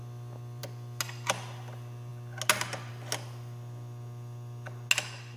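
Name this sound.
wrench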